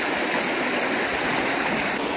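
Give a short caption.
Water rushing steadily through a freshly opened breach in a peat beaver dam, the pent-up pond draining fast.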